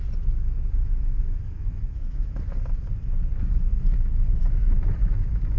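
Steady low rumble of a Ford Lynx on the move, heard from inside the cabin: engine and road noise at slow driving speed.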